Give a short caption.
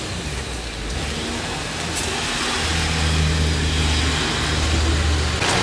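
Car engine running close by.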